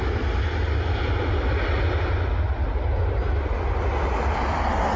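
Boeing 737-800's CFM56-7B jet engines at takeoff thrust during the takeoff roll: a loud, steady jet rumble and roar whose high hiss fades as the airliner moves away.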